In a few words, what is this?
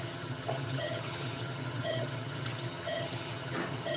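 patient monitor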